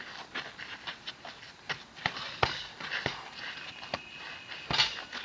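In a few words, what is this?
punching bag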